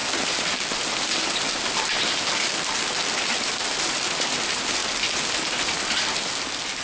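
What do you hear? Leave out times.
Heavy rain falling on a concrete patio and puddles, a dense even hiss.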